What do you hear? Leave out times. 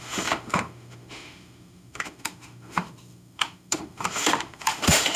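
Rapid plastic clicking and clattering from a toy rear-loader garbage truck and its small plastic bins being worked by hand.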